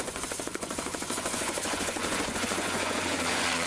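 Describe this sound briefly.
Helicopter heard first from inside the cabin in flight, a steady loud drone of engine and rotor.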